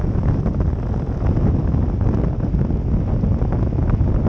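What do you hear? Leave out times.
Wind rushing over a camera on the nose of an E-flite Valiant 1.3m electric RC plane in flight.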